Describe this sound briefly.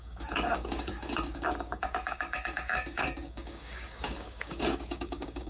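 Feuerhand hurricane oil lantern being handled and lit.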